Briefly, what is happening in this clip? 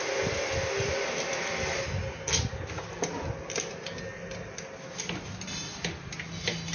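Hand tools clicking and metal clinking as the two bolts holding a Honda Activa scooter's carburettor are loosened.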